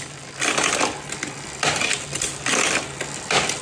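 Road bike drivetrain turned by hand on a work stand: the chain runs over the chainrings with repeated bursts of metallic clatter as the front derailleur is tested, shifting the chain between chainrings.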